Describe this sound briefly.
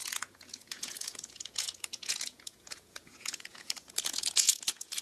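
Foil trading-card pack wrapper crinkling and tearing as it is opened by hand: a dense run of sharp crackles, with one louder rip late on.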